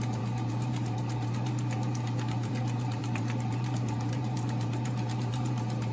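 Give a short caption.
Large commercial floor-standing planetary mixer running steadily, its paddle creaming cream cheese and sugar in a stainless steel bowl: a constant, even motor hum.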